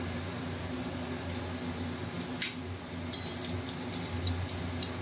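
Dried red chillies frying in hot oil in an aluminium karai, sizzling quietly over a steady low hum. From about halfway through, a metal spatula stirs them, with short sharp ticks against the pan.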